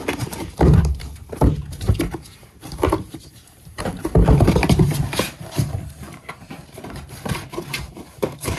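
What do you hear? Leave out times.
Kittens playing on a cardboard box: their paws thud and scuff on the cardboard as they jump onto it, walk across it and scramble off, an uneven run of knocks and scratching with a few sharp loud thuds.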